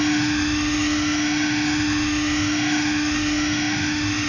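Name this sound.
CNC router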